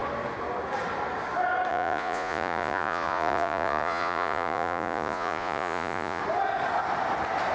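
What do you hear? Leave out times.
Spectators' voices in an indoor ice rink during a youth hockey game: overlapping shouting and chatter.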